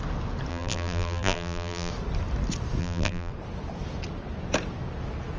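Mussel shells clicking sharply, about five times, as clumps are pulled by hand off a submerged rock and dropped into a plastic esky, over a steady low rumble of wind and water on the microphone.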